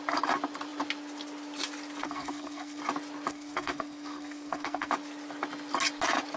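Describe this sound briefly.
Wooden parts and bar clamps being handled on a workbench: scattered clicks, knocks and rubbing of wood.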